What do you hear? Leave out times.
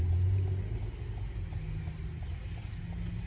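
Road and engine rumble of a Lexus heard from inside the cabin while it is driven along a street.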